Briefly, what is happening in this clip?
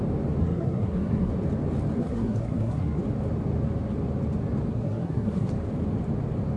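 Airbus A320 jet engines and rushing air heard from inside the passenger cabin during the climb after takeoff: a loud, steady low rumble with a faint steady hum, slowly easing in loudness.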